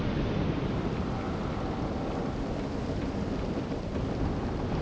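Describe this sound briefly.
Wind on the microphone over open water with the wash of water.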